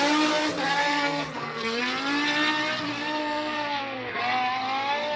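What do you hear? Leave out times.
BMW S85 5.0-litre V10 in a swapped BMW 1 Series, revving out.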